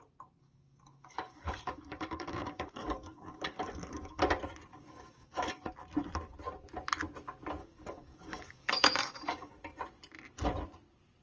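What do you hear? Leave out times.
A vintage pressed-steel Tonka toy truck's wheels being handled and turned on their rusty axles, giving rattles and sharp metallic clicks in two stretches of irregular bursts.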